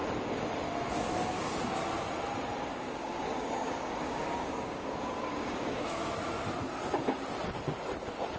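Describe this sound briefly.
Milan Metro line M2 train running, heard from on board, with steady rumble and rail noise.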